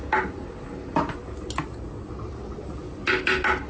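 Wooden pestle striking food in a wooden mortar: six knocks, three spaced out and then three in quick succession near the end.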